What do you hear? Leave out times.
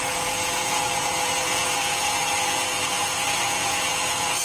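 Band sawmill running, its vertical band blade cutting lengthwise through a dry teak log on the carriage.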